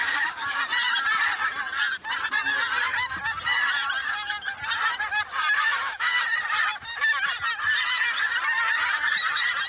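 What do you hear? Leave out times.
A large flock of pink-footed geese calling overhead, many voices overlapping into one unbroken chorus.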